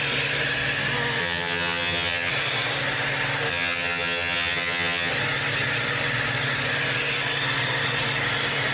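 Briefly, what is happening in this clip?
Handheld hair dryer blowing.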